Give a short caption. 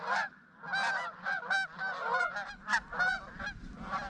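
A flock of Canada geese honking in flight, many overlapping honks coming in quick, irregular succession.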